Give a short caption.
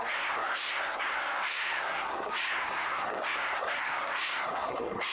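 Live rock band playing very loud: drums, guitars and bass in one dense wall of sound with sharp drum hits throughout. It is heard through an overloaded phone microphone, so it is heavily clipped and distorted.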